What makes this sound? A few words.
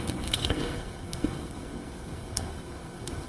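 cable connector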